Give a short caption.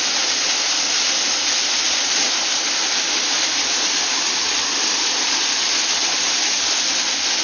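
A small waterfall, water falling and rushing steadily, with a few faint clicks over it.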